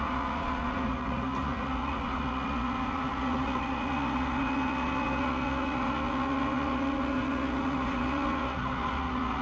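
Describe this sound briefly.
Rally car engine running hard, heard from inside the cabin.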